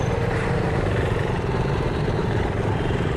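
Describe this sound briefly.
Motorcycle engine running as the bike pulls away and rides on, with wind and road noise rushing over the on-bike microphone.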